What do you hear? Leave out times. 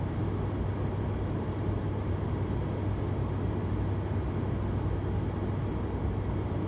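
Steady cockpit noise of an ATR 72-600 turboprop airliner on final approach: the even drone of its two turboprop engines and propellers, with a low hum under a wash of airflow hiss.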